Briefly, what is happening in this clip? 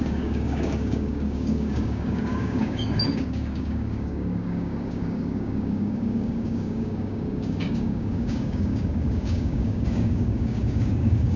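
Tatra T4R tram running along the track, heard from inside the car.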